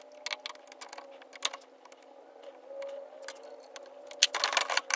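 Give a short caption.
Workshop handling sounds: scattered clicks, taps and scrapes of engine parts and hand tools being worked on.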